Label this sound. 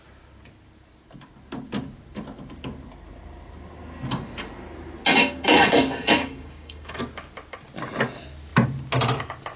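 lathe chuck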